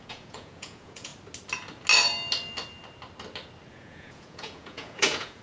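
Small metallic clicks and clinks of a hand ratchet and socket snugging the axle pinch bolts on a Kawasaki KLR650's front fork leg, with one sharp metal clank about two seconds in that rings briefly, and two more knocks near the end.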